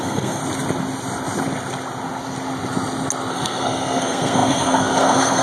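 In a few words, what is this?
jet ski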